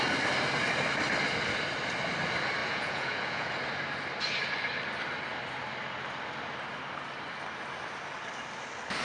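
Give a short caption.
A passing commuter train.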